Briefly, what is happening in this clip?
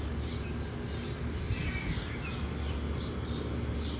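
Small birds chirping over and over, short quick downward notes, over a steady low hum.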